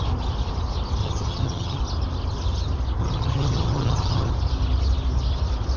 Berlin Wall of Sound, birds at Marienfelder Allee 080909
Berlin, Germany